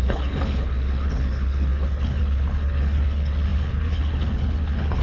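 Cabin noise of a vehicle driving over a rough, muddy off-road track: a steady low engine drone, with a few sharp knocks as it jolts over the bumps.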